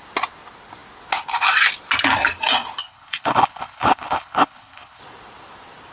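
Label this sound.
handling noise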